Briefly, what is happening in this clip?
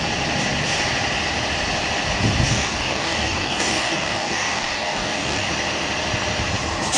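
Dump truck running with its bed raised, a steady noisy engine sound.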